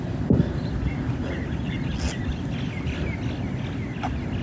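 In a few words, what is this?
kettlebell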